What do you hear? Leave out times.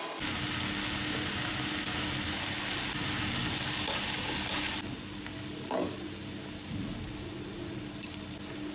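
Shrimp and spinach frying in hot coconut oil in a non-stick pan.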